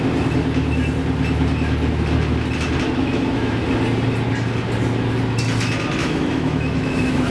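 LiAZ-677M bus's V8 engine running under way, heard from the rear of the cabin over the noise of the moving bus, its note shifting a couple of times as it drives.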